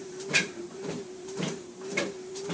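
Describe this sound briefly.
Treadmill with a person walking on an incline: the belt motor's steady hum.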